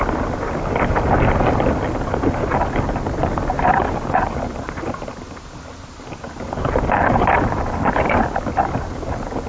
Contact microphone attached to the branches, the spiky seed-heads danced in the breeze.
Auckland, New Zealand, 18 August 2020, 14:36